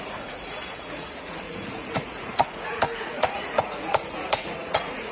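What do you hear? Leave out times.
A large knife driven through a catla fish head by knocks of a wooden baton on the back of the blade, cutting down onto a wooden board.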